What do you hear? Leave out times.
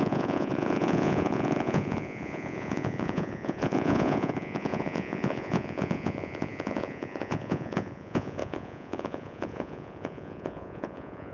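Fireworks display: aerial shells bursting in rapid volleys of bangs and crackles.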